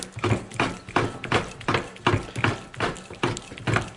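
Swiss Army knife corkscrew being twisted into a wine bottle's cork, with a short sound at each turn of the wrist, about three a second.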